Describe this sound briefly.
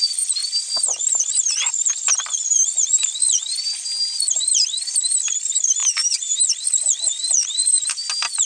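A pen scratching over a wooden door panel in a series of short strokes as lines are marked along a straightedge.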